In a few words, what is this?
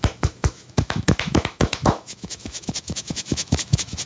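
head massage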